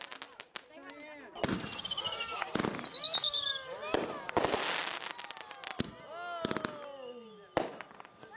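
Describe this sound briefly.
Consumer fireworks going off.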